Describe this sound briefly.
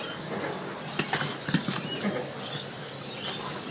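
Tibetan mastiff puppy playing on a flagstone patio.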